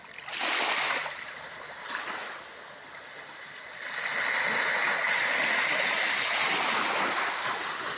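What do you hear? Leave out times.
Small waves washing up onto a sandy beach.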